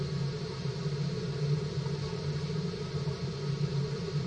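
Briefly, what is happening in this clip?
Steady low machine hum and rumble from a fish-tank's water circulation equipment, with several constant tones above it and no change throughout.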